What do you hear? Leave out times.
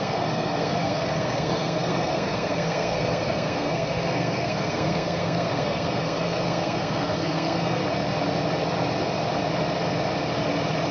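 CNC milling machine spindle running steadily while a small end mill cuts thin aluminium plate.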